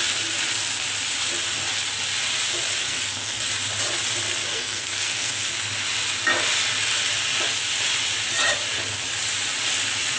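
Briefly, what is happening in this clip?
Boiled yardlong beans frying in a little mustard oil: a steady sizzle.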